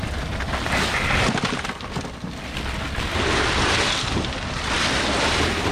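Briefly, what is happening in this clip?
Wind buffeting the microphone over the steady low rumble of a small fishing boat at sea. Scattered rustles and a few knocks come from a fish bag being filled with crushed ice.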